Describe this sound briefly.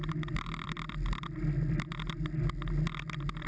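Loud, steady drone of a vehicle driving on a snow-packed winter road: engine, tyre and wind noise running continuously.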